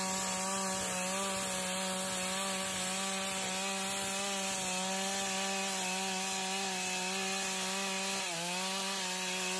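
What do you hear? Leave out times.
Stihl two-stroke chainsaw at high revs ripping a log lengthwise into planks.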